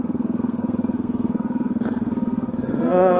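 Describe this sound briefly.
Motorcycle engine heard from the rider's seat while riding, its note rising and falling with the throttle.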